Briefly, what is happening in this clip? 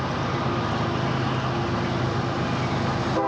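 CSX freight train's locomotive air horn sounding four blasts, long, long, short, long: the standard grade-crossing warning. Between and after the blasts, the steady rumble and wheel clatter of the locomotives and double-stack container cars passing close by.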